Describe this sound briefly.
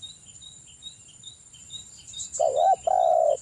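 Male spotted dove cooing.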